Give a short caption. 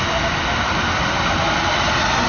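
Kobe Port Liner rubber-tyred automated guideway train pulling out past the platform, heading straight through the switch.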